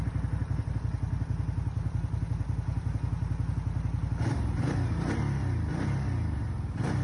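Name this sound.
ATV engine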